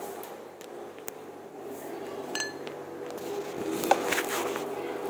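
A metal spoon scraping and clinking against a metal kadai while stirring fried paneer, onions and spices: scattered light clinks and scrapes, the loudest about four seconds in.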